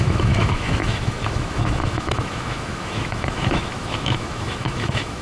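A small largemouth bass splashing at the surface as it is landed, then being handled, with scattered sharp clicks and knocks; the loudest knock comes about two seconds in.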